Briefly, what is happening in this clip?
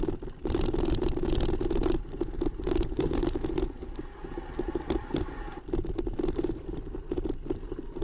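Bicycle jolting over a rough dirt path, heard from a camera on the bike: continual irregular rattling and knocking over a low rumble.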